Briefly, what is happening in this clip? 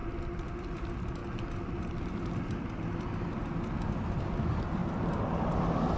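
Steady vehicle and road noise while riding, with several held engine-like tones.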